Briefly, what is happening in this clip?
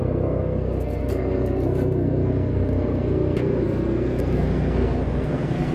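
Helicopter flying over: a steady, loud, low rotor and engine drone whose pitch slides slowly.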